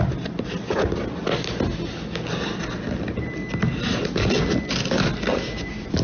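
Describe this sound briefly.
Scissors cutting into a cardboard shipping box and its tape, with scattered snips, scrapes and crinkling of cardboard and tape.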